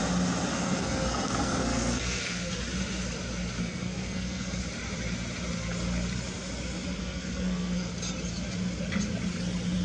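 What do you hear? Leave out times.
Caterpillar 320D2 GC excavator's diesel engine running steadily under load as it digs and swings.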